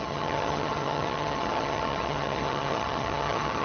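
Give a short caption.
Kekeisen bed-type milling machine running with its spindle turning at about 1,100 rpm.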